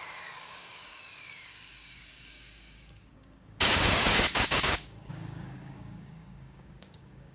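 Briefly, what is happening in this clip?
Electric drill spinning fine sandpaper inside a motorcycle carburetor's throttle bore, scouring off the gummy deposit that makes the throttle slide stick.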